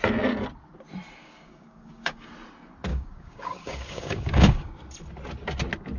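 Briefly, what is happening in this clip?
Hard plastic center console being worked loose and lifted out over the gear lever: a run of clicks, knocks and plastic rubbing on plastic.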